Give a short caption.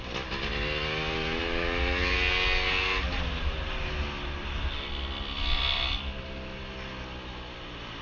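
A Gilera Runner scooter's two-stroke engine, bored out with a 172 cc Malossi kit, under way, accelerating several times with its pitch rising and falling away between throttle openings.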